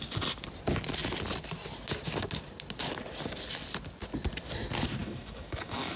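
A stack of 2021-22 O-Pee-Chee hockey trading cards being handled, with the cardboard cards sliding, rustling and tapping against each other in quick, irregular clicks.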